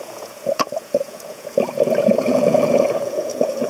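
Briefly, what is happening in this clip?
Scuba regulator breathing underwater.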